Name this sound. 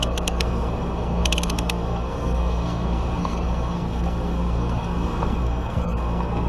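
fishing reel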